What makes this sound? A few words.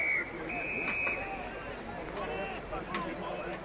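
whistle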